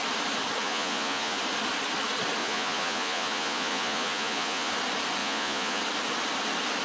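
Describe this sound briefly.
Shallow stream water rushing over stones and gravel riffles, a steady, even rush.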